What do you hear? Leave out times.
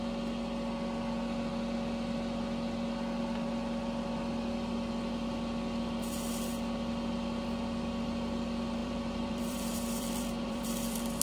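A small electric motor spins up and runs with a steady hum.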